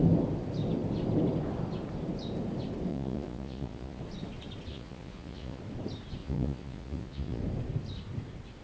First time I record here. It was raining so i catched the opportunity to make an audio clip